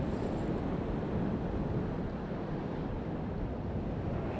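Small breaking waves washing in and foaming at the shoreline, a steady wash of surf, with wind rumbling on the microphone.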